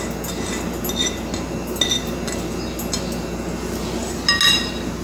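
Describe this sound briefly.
A metal potato masher clinking against a glass mixing bowl as it starts mashing boiled potatoes and cooked rice: a few faint ticks.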